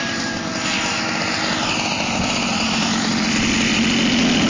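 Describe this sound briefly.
Radio-controlled model airplane's engine and propeller running as it flies low over the field, growing louder as it comes closer.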